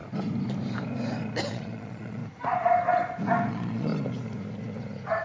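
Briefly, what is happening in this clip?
Dogs growling and whining at each other in a tense standoff.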